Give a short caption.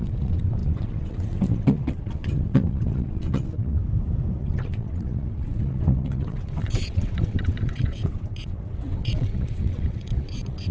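Steady low rumble of wind and the boat on open sea.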